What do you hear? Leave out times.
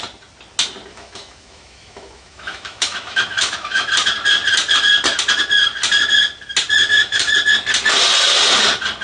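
Hand-cranked winder on a toy Leonardo da Vinci helicopter launcher turning, winding up the rubber band inside the post that powers the rotor: a few clicks.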